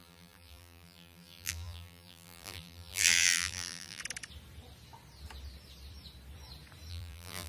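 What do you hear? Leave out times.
Murai air songbird singing.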